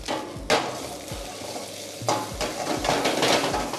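A steel ladle scraping and knocking around a steel wok as onion, green chilli and chicken pieces fry in hot oil over a gas burner, sizzling. The sizzle gets busier about two seconds in.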